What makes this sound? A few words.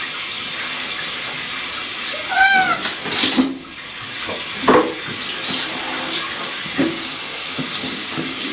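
cat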